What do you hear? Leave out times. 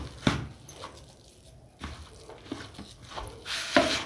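A hand kneading a dry, crumbly pea-and-flour dough in a plastic bowl, with no water added.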